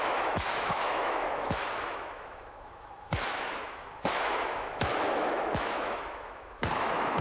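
Pistol gunfire: about ten single shots in uneven succession, each sharp crack followed by a long rolling echo.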